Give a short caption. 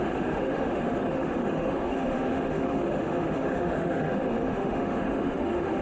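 Hand-held gas torch on a screw-on gas cartridge, its flame running steadily.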